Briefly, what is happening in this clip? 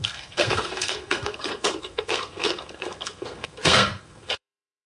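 Nerf pump-action shotgun blasters being pumped and fired.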